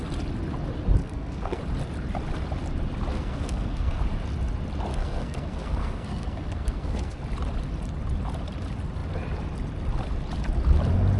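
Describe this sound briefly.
Paddle water splashing and dripping around a small inflatable packraft over a steady low rumble of wind on the microphone.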